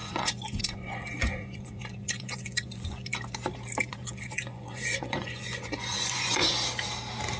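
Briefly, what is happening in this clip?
A person eating cup noodles: chewing and slurping noodles in scattered short bursts, with chopsticks knocking against the paper cup.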